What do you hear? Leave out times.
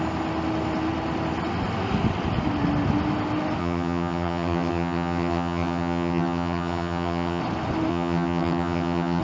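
The 2004 Ford F550's 6.0-litre V8 turbo diesel engine running steadily.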